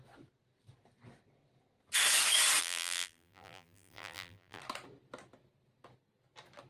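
Small plastic toy kitchen pieces being handled and set down: scattered light plastic clicks and taps, with one loud burst of hiss-like noise about a second long a little over one and a half seconds in.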